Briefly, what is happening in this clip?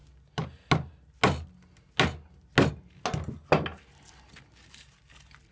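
Rubber mallet striking the spine of an XC75 carbon-steel neck knife, batoning it into wood.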